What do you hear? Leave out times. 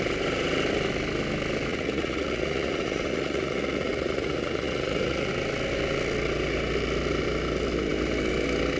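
Scooter engines running as a group of scooters rides along, the pitch rising and falling with the throttle.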